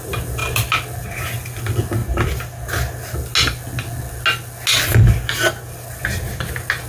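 Hard plastic model-kit parts clicking and rubbing as they are pressed onto a plastic chassis, with scattered small clicks and one louder knock about four and a half seconds in as the chassis is handled.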